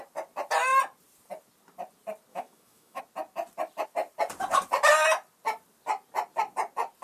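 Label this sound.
chicken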